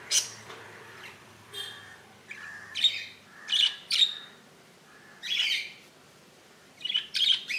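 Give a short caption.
Budgerigars chirping and squawking: short, sharp calls that come in irregular clusters.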